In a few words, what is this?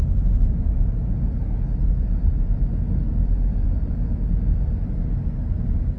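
rumble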